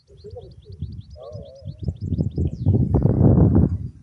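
A small songbird singing a fast, even run of short high chirps, about five a second, which stops near the three-second mark. Close rustling and handling noise rises over it and is loudest in the last second.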